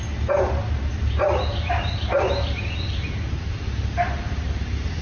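A dog barking faintly, single barks about a second apart, the later ones weaker.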